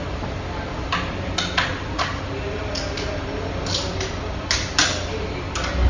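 Hand tools and metal parts clicking and tapping on top of an automatic transaxle case as the transmission control module (TCM) is fitted. About a dozen sharp, uneven clicks, more of them near the end, over a steady low shop hum.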